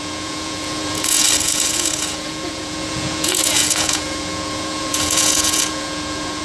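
Stick (arc) welding on a steel tractor plough frame: the arc crackles in three short bursts of about a second each, near one, three and five seconds in, with a small click just after the start.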